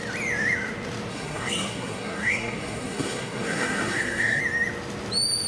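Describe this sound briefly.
Birds chirping and whistling: many short, quick calls, a lot of them gliding down in pitch, over a steady hum.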